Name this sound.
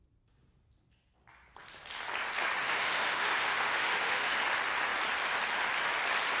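applause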